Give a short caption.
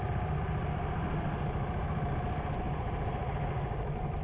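A vehicle engine idling steadily, a continuous low hum with no change in speed.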